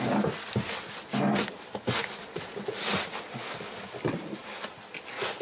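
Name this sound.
puppy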